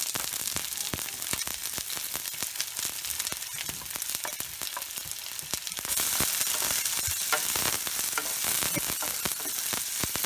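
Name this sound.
frying onions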